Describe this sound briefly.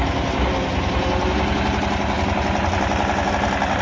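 Off-road trial truck's diesel engine running hard under load as it crawls up a steep dirt mound.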